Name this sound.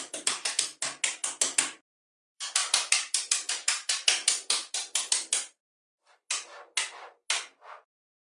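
magnetic balls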